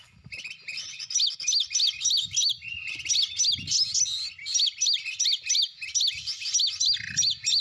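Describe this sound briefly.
Recorded call of the sogon (little spiderhunter, 'sogok ontong') played from an MP3 speaker as a lure: a fast, unbroken run of high chirps repeated at an even rhythm.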